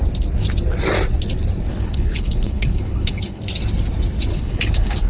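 Water from an open wall tap splashing and dripping onto a concrete floor as a man rinses his hair under it with cupped hands, in many small irregular splats, with one louder splash about half a second in.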